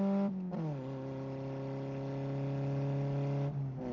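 Car engine heard from inside the cabin while driving. About half a second in, the revs drop sharply, as on an upshift, and the engine then pulls steadily in the higher gear. Near the end there is a brief break and the revs climb quickly back up, as on a downshift.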